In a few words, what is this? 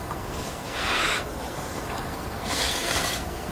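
slurping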